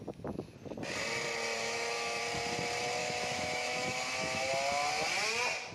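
Small two-stroke nitro engine of a tethered racing model car, catching about a second in and running with a loud, steady, high-pitched whine. Near the end its pitch rises and the sound drops away sharply.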